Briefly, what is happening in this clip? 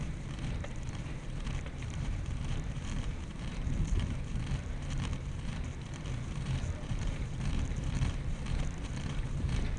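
Wind rushing over the microphone of a bike-mounted camera on a climb, a steady low rumble.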